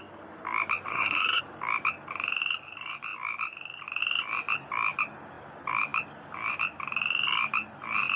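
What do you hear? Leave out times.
Frogs calling.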